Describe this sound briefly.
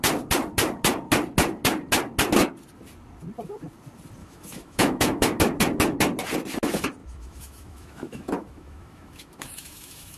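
Stick (arc) welding on steel hull plates.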